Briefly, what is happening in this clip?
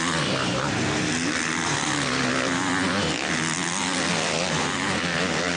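Several motocross bikes racing together, their engines revving hard and overlapping, each pitch rising and falling as the riders work through the gears.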